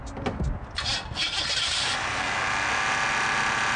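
1990 Cadillac DeVille's 4.5-litre V8 starting after a few clicks, catching about a second in and then running with a loud, harsh, steady noise sitting high above the engine's low note. The water pump pulley has been left untightened, which the owner notices right after.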